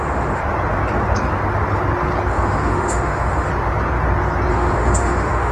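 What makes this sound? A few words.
small birds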